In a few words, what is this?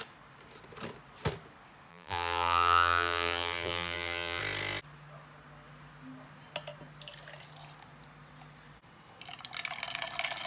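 espresso machine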